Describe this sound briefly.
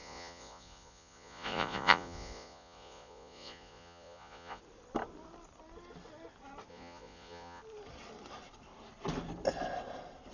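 Backyard chickens clucking softly.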